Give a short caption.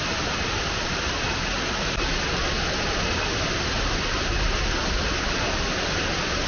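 Banyumala twin waterfall's falling water rushing steadily.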